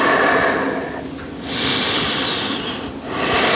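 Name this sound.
breathing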